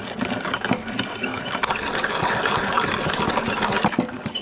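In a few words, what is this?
coffee grinder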